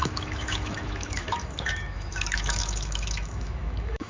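Water dripping and splashing as hands wash and squeeze raw fish pieces in a brass basin of water, many small scattered drips.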